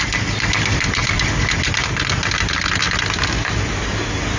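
Light, irregular clicks and rattles as an aerosol can of copper gasket spray is handled, ending in a sharper knock a little after three seconds in as the can is set down on the engine block. A steady low hum runs underneath.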